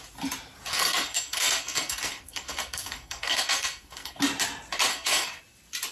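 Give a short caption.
Metal tubes and hardware of a garment rack being handled and tightened by hand.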